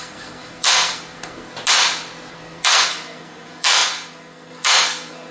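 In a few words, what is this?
lithotripter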